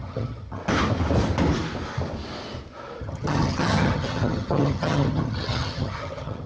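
Padded boxing gloves landing punches during sparring: a series of sharp thuds at irregular intervals, several bunched together in the middle, the loudest about four and a half seconds in.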